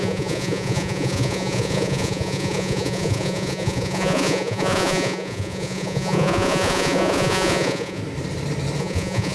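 Ford 347 small-block V8 crate engine (built on a 302 block, Holley-carbureted) running on an engine test stand: idling steadily, blipped twice quickly about four seconds in, then revved and held for about a second and a half before settling back to idle.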